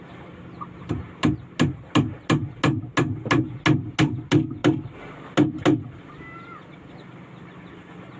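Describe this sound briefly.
Hammer driving nails into the plywood side of a small wooden boat.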